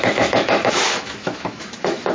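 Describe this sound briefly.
Hard scraping and knocking of lightweight concrete blocks being handled and fitted into place.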